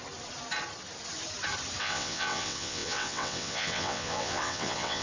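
A metal utensil clanking repeatedly against a hot pan while food sizzles; the sizzle grows louder about a second in, and some clanks ring briefly.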